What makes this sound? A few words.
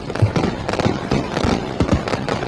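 fireworks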